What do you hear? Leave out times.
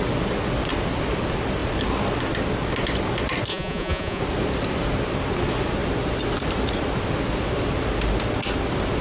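Small metal clicks and taps, scattered and irregular, from brackets, screws and a screwdriver being handled and screwed onto a metal camera mounting ring, over a steady hiss.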